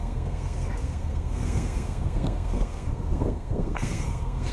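Wind buffeting the microphone, a steady low rumble, with a few light clicks.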